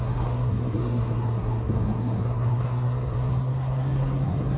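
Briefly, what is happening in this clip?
Formula Renault single-seater race car's engine at high revs under full throttle.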